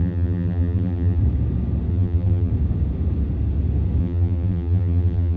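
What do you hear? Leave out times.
Steady cabin roar of an Airbus A320-214 in flight, from its CFM56 turbofan engines and the airflow over the fuselage, heard inside the cabin beside the wing.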